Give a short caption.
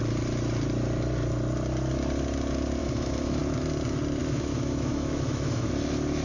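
ATV engine running at low speed on a muddy trail, its pitch rising and falling with the throttle.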